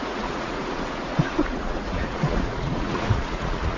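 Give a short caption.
River current rushing steadily around a wader standing in a fast riffle: an even, unbroken whoosh of moving water.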